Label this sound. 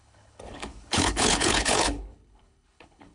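impact wrench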